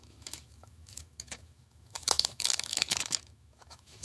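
Protective packaging wrapping around a guitar pick tin being torn and crinkled open. There are scattered short rustles at first, then a longer burst of crinkling and tearing about two seconds in, and another just before the end.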